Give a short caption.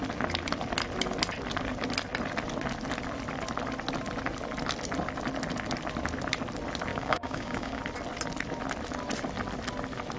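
Doenjang stew boiling in an earthenware pot: a steady bubbling with many small pops throughout.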